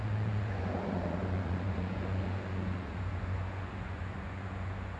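Diesel freight locomotives' low, steady engine drone with a rushing noise over it, swelling a little just after the start and easing slightly in the second half.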